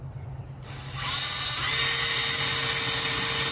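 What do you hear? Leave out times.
Cordless drill working on a white pipe.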